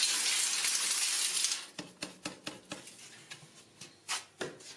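A pile of 22 carat gold scrap jewellery poured from a container into a metal tray: a dense jingling rattle for about two seconds, then a string of separate clinks as the last pieces drop and settle.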